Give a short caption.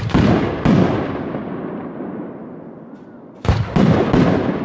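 Aerial firework shells bursting.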